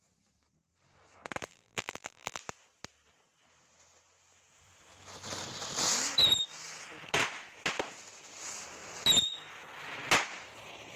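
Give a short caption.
Assorted small fireworks going off on pavement.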